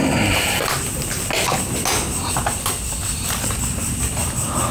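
Footsteps over dry leaf litter and debris, with a rustle just after the start and several sharp cracks, like dry wood or twigs snapping underfoot, spaced about half a second to a second apart. A thin, steady high tone sits faintly underneath.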